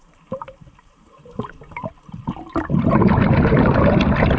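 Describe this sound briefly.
Scuba diver breathing through a regulator underwater.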